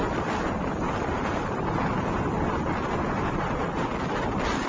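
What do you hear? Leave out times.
Strong wind blowing steadily over the microphone, with rough, wind-driven lake waves splashing and washing against a jetty.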